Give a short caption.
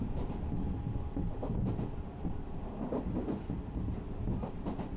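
Enshu Railway 1000 series electric train heard from inside the car while running at speed. The wheels rumble steadily on the rails.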